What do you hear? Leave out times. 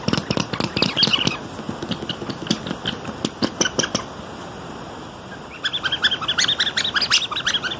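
Fast fingernail tapping and scratching on a yellow rubber toy.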